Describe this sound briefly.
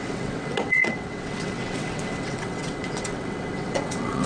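Panasonic Bistro oven: clattering and knocking as the grill pan goes in.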